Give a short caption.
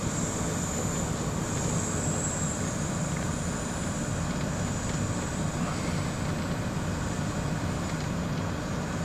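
Running noise heard inside a moving Amtrak passenger car: a steady rumble and clatter of the wheels on the rails.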